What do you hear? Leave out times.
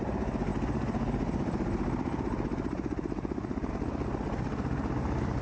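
Kamov Ka-52 attack helicopter running, its coaxial rotors and turbine engines giving a steady noise with a fast, even blade beat.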